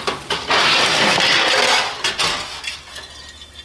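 Hands rummaging through decorations in a plastic storage tote: rustling with a few light clicks and clinks, loudest from about one to two and a half seconds in.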